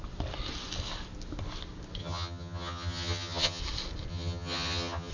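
Hands working soft cookie dough in a glass bowl: faint, irregular squishing and patting, with one sharp click about three and a half seconds in.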